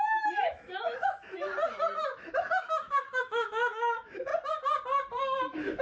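A woman laughing hard, in a long unbroken run of quick, high-pitched bursts of laughter.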